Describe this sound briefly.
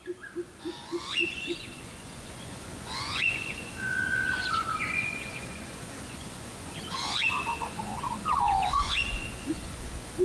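Australian bush birdsong.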